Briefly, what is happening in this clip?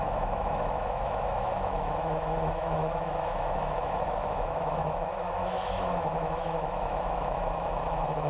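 Motor of a radio-controlled model jet running steadily in flight, heard up close from its onboard camera.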